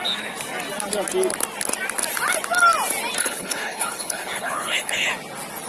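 Distant, overlapping shouts and calls of youth soccer players and sideline spectators across an open field, with a cluster of sharp clicks about one to three seconds in.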